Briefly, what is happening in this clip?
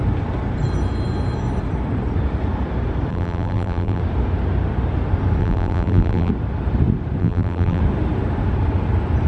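Amtrak GE Genesis diesel locomotive running as it approaches slowly at the head of a passenger train.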